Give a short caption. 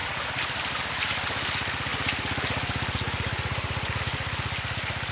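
Water gushing and splashing from an irrigation pump's outlet, over the rapid, steady beat of the small engine driving the pump.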